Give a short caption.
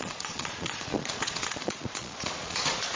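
Paintball markers firing during a game.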